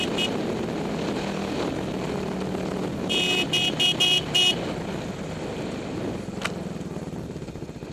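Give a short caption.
Kawasaki dirt bike engine running under way on a gravel trail, its pitch rising and falling with the throttle.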